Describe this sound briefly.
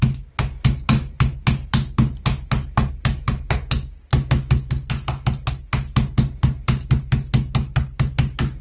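Wooden meat mallet pounding a chicken breast flat on a plastic cutting board.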